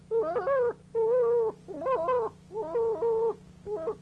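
A baby crying in a run of short wails, each about half a second long, with a steady low hum from the old soundtrack underneath.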